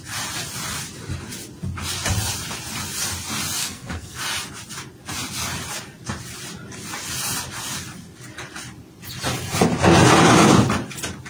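Rubbing, scraping and handling noises from a bathroom washbasin being cleaned with gloved hands. About nine seconds in there is a louder rushing noise that lasts a second or so.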